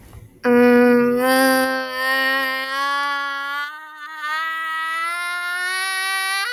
Speech > Solo speech
Girl singing Used Windows Lenovo Ideapad to record 100% natural no artifical intelligence
singing, speech, girl